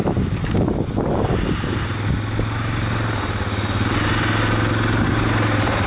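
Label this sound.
engine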